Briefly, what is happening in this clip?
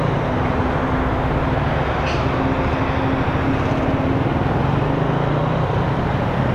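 Motorcycle engine running steadily while riding, with a constant rush of wind and road noise over the helmet microphone.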